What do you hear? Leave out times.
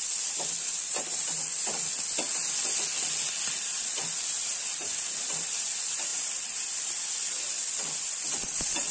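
Marinated chicken chops sizzling steadily in oil on a flat tawa griddle.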